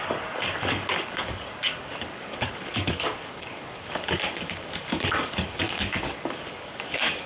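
A cat's paws tapping and scuffing on foam puzzle floor mats as it chases and pounces at a ribbon wand toy: irregular light clicks and taps, coming thicker later on, with one sharper knock shortly before the end as the cat leaps at the ribbon.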